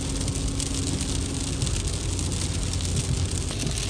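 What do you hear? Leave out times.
Road noise inside a car driving on a rain-soaked motorway: a steady low rumble of tyres on wet asphalt, with a hiss of rain and spray on the windscreen.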